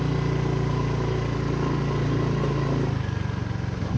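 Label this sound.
motorbike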